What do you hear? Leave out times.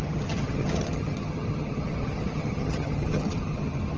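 Road traffic: a steady low hum of motor vehicle engines in heavy, slow traffic, with a few brief clicks.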